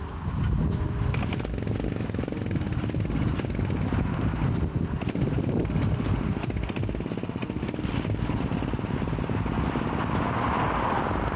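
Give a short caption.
Yamaha XT 550 single-cylinder four-stroke motorcycle engine revving as it rides along the road.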